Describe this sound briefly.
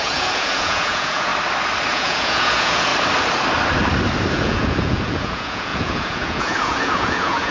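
Emergency vehicle sirens.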